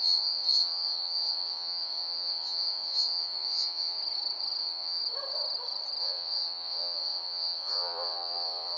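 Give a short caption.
Crickets trilling in a steady, unbroken high-pitched chorus, with scattered sharp higher ticks through the first two-thirds.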